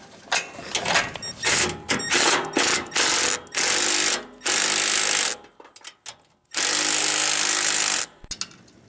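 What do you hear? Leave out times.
Metal hand tools clicking and clanking against a lawn tractor transaxle.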